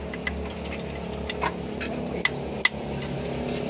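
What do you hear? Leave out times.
Hand tools clicking against the rocker arms as a ring spanner and screwdriver work the rocker-arm adjusting screws and locknuts on a diesel cylinder head.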